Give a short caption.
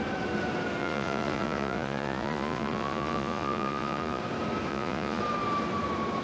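Industrial exhaust fan blowing with a loud, steady rushing roar. Over it a distant emergency-vehicle siren wails.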